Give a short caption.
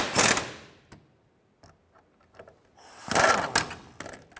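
Impact wrench running down the trailing arm bracket mounting bolts.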